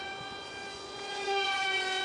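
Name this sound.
RC plane motor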